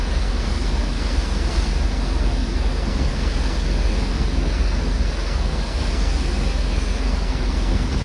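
Steady rush of wind and choppy sea water heard from the open deck of a moving ferry, with wind buffeting the microphone and a faint low drone underneath. It cuts off suddenly near the end.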